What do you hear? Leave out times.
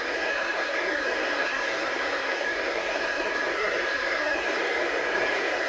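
Embossing heat gun running steadily: a constant rush of blown air with a steady whine of a few fixed pitches. It is melting clear embossing powder on a die-cut sentiment to a glossy finish.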